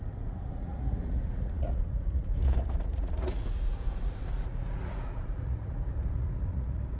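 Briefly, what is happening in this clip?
Steady low rumble of a car's engine and tyres heard from inside the cabin while driving.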